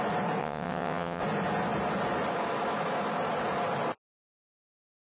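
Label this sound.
helicopter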